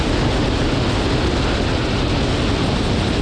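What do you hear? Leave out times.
Honda S2000 cruising at a steady speed: an even, low rush of wind and road noise that holds constant, with no revving or gear changes.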